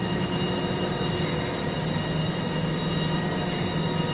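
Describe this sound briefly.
Solventless laminating machine running: a steady mechanical drone with a low hum and several thin, high steady whining tones from its drives and rollers, the level unchanging throughout.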